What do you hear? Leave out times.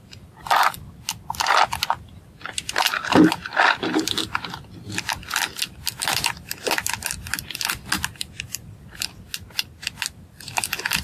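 Fingernails tapping and scratching on a cardboard matchbox in quick, irregular crisp clicks and scrapes.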